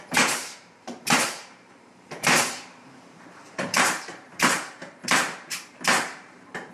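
Pneumatic finish nailer firing about ten times in irregular succession, each a sharp shot with a short trailing hiss of air, driving nails into wooden trim panels.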